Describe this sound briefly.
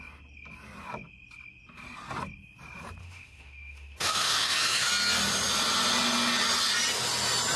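Crickets chirring steadily, with a few sharp knocks and rustles.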